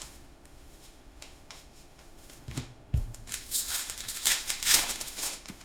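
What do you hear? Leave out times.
Trading-card pack wrappers crinkling and tearing open as packs are unwrapped and the cards handled, in two spells of rustling with a couple of soft knocks in between.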